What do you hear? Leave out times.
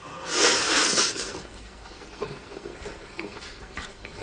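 A man slurping spaghetti noodles.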